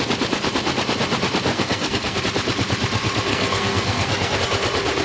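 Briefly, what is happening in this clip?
Helicopter rotor chop.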